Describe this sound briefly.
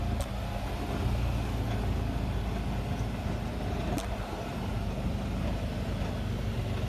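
Off-road vehicle driving slowly over a rough dirt road: the engine runs steadily under road noise.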